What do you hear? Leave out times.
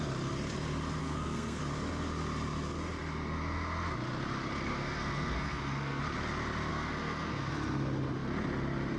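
Honda TRX450ER quad's single-cylinder four-stroke engine running hard under throttle, its pitch shifting as the rider works the throttle.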